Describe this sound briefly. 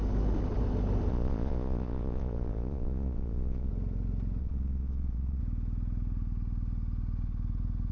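BMW R1250 GS Adventure's boxer-twin engine running under way.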